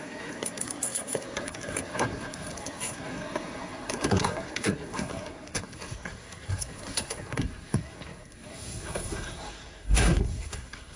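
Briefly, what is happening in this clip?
Keys and switches clicking and rattling in a truck cab.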